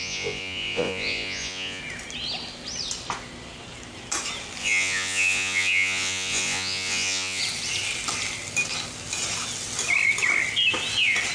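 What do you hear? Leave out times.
A plastic spatula stirring and scraping sliced spiny gourd (kakora) around a kadai in bursts of quick strokes, with the oil sizzling under it. Now and then the spatula knocks sharply against the pan.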